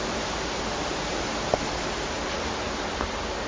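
Steady, even hiss of air from the glass dome's climate-control units, with one short faint click about one and a half seconds in.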